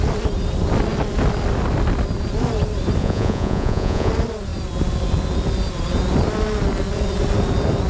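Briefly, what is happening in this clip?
Quadcopter's electric motors and propellers humming steadily, heard from the camera on the drone itself, with heavy prop-wash buffeting on the microphone. The pitch wavers slightly as the drone hovers low and descends.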